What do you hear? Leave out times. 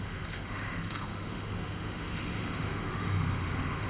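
Close-up mouth sounds of a person eating rice with potato-and-cheese curry by hand: chewing with small wet clicks and smacks.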